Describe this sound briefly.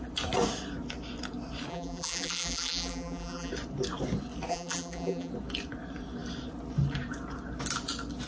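Crab shells being cracked and picked apart by hand while eating, with sharp crackles a few times.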